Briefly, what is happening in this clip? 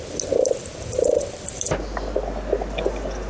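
Underwater recording of a coral reef: a crackle of sharp clicks with irregular low grunts and knocks from fish.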